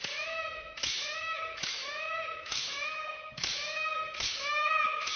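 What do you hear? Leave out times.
Kendo practice with bamboo shinai: a sharp strike.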